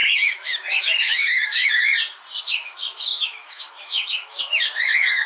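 A flock of budgerigars chattering: many overlapping high chirps, warbles and squawks at once, dense and continuous.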